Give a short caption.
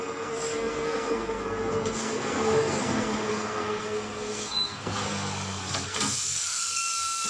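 Steady machine whine with a high tone, fading for a while, running again.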